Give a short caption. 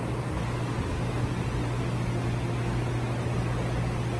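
Ventilation running: a steady low hum under an even rush of air.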